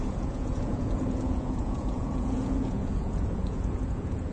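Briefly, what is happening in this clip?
A cat lapping water from a bowl.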